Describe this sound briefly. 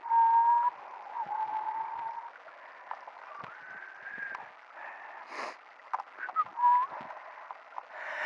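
Small woodland stream trickling and gurgling steadily over wet ground.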